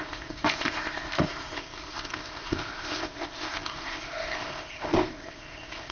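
Several irregular knocks and thuds, a few seconds apart, with one loud sharp knock about five seconds in.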